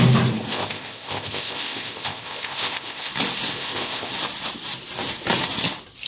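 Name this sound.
bag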